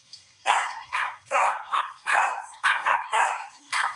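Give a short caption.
Shih Tzu barking repeatedly.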